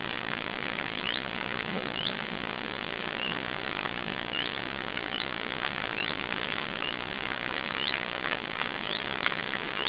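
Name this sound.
bird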